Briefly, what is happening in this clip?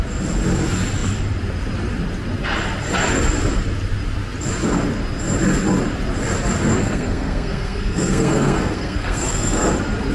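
Outdoor city street ambience in a cobbled pedestrian lane: a steady low rumble, with a thin high squeal that comes and goes many times and a few louder passing noises.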